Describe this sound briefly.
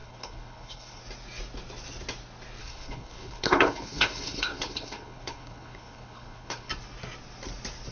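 Carving knife paring and cutting into a wooden spoon blank by hand: a run of small scraping cuts and clicks.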